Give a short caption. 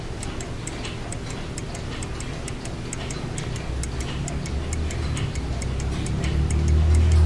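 The movement of a 1696 William Bell verge fusee pocket watch ticking in a fast, even run of light ticks.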